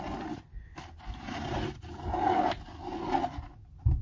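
Pen tip scratching over paper as a plastic spirograph gear is pushed around a toothed plastic ring, in uneven strokes that swell and fade, with a few light clicks of the gear teeth.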